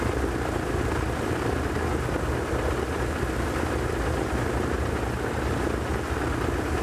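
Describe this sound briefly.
Both radial engines of a PBY Catalina amphibian, Pratt & Whitney R-1830 Twin Wasps, running steadily on a ground engine run, their three-bladed propellers turning. The sound is loud and even, with no change in speed.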